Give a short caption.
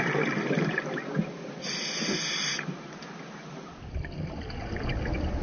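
Scuba diver breathing through a regulator underwater.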